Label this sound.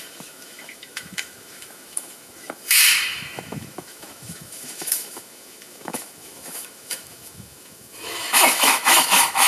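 bow saw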